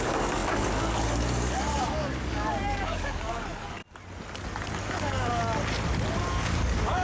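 Off-road vehicle engine running with a low, steady rumble, while people call out in the background. The sound drops out abruptly for a moment about halfway through, then the engine and voices return.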